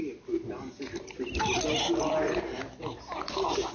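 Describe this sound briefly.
A dog chewing a chewy dried sweet potato treat.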